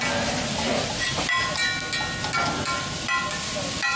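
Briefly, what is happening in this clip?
Sliced onions and spice sizzling on a large flat iron griddle as a metal spatula scrapes and tosses them.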